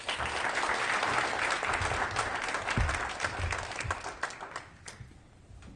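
Small audience applauding, the clapping dying away after about five seconds.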